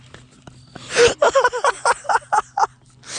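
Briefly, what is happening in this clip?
A woman laughing hard in two fits of quick, high-pitched pulses.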